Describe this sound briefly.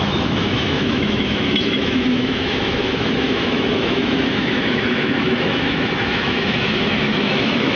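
1927 steam locomotive No. 1136 'Pikku Jumbo' hauling its passenger carriages past at close range: a steady noise of escaping steam and wheels rolling on the rails as the train goes by.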